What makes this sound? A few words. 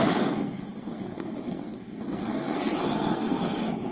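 torch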